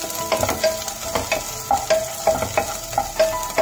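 A wooden spatula stirs chopped onion and green beans frying in a nonstick pot under a light sizzle. It scrapes and knocks against the pot about two to three times a second, and the pot rings briefly after each stroke.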